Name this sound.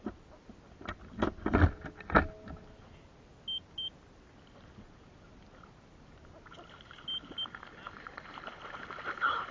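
kayak handling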